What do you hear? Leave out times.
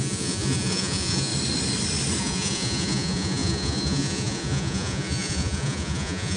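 Freight cars of a mixed freight train rolling past with a steady rumble of wheels on rail.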